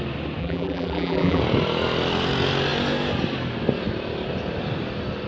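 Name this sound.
vehicle engine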